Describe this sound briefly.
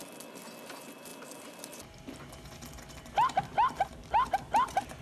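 Thick, creamy chicken strogonoff being stirred and folded with a silicone spatula in a nonstick pan, a soft wet squishing of the sauce.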